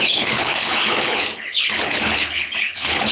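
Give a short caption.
A room of caged cockatiels and peach-faced lovebirds chirping and calling constantly, with repeated bursts of wings flapping.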